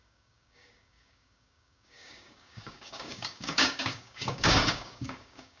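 An interior door is slammed shut about four and a half seconds in, a single heavy bang, amid a run of shorter knocks and clicks as someone moves through the doorway.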